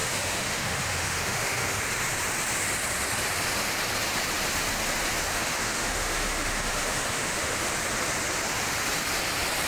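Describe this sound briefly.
Mountain river water rushing steadily, a continuous even murmur of flowing water.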